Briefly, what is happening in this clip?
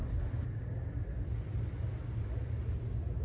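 Balloon inflator fans running with a steady, loud low drone, with faint crowd voices underneath.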